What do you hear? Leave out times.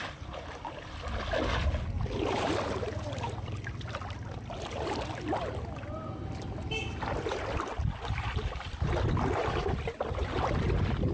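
Shallow floodwater splashing and sloshing around a person's legs as they wade and haul up a wet cast net, in irregular swells.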